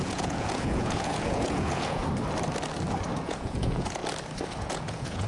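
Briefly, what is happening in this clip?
Rubbing, scraping and knocking of a handheld camera's microphone against clothing as it is carried by someone walking, with many sharp clicks and bumps throughout.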